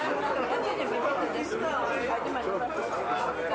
Staré Mesto, Slovenská republika, YMCA - nightlife in YMCA building